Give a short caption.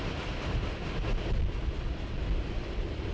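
Freight train cars rolling past, wheels clacking over the rail joints.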